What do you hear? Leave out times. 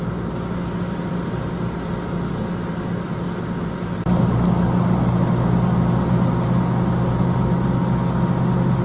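NJ Transit Arrow III electric multiple-unit train standing at the platform, its onboard equipment giving a steady electrical hum with several low tones.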